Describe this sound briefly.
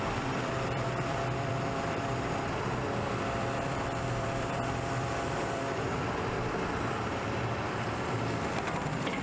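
Caterpillar C7 diesel engine running under hydraulic load while the Hiab knuckleboom crane is worked, with a steady whine whose pitch shifts several times as the boom sections move.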